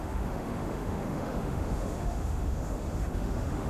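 Steady deep roar of a burning gas well blowout, the fire jetting from the well. A few faint high chirps come through in the middle.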